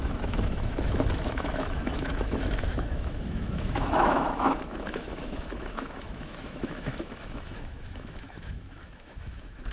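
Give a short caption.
Mountain bike running fast down a dirt forest trail: wind rumbling on the microphone, tyres on dirt and the bike rattling over bumps, with many sharp knocks.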